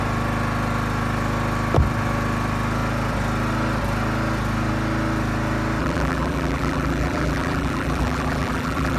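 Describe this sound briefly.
Huskee 35-ton log splitter's small gas engine running steadily while ash blocks are split.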